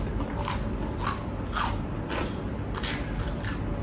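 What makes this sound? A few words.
chewing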